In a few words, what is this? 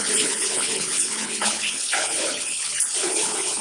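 running water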